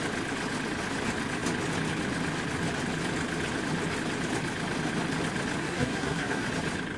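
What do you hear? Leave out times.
Tractor engine running steadily, driving a Daramdale 870 compact round baler through its PTO, with a steady high whine above the engine note.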